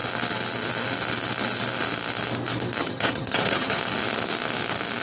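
Gas-shielded MIG welder arc crackling steadily as a bead is run around a threaded pipe joint on an exhaust header pipe. It breaks off in a few quick stops and restarts a little after halfway, then cuts off just before the end.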